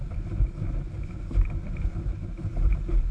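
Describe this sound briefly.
Wind buffeting the microphone and water rushing under a windsurf board planing across choppy water, with irregular knocks and slaps of the board on the chop.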